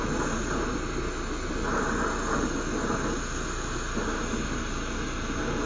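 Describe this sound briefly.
Lampworking bench torch burning with a steady hiss.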